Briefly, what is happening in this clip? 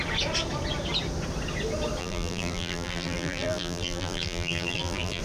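A flock of budgerigars chattering: many short, overlapping chirps throughout, over a steady low hum.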